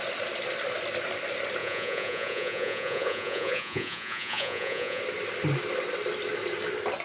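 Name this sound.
water tap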